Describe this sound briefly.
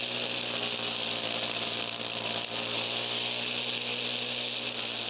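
Craftsman snowblower's engine running steadily under load while clearing snow and throwing it out of the chute, picked up close by a camera mounted on the handlebars.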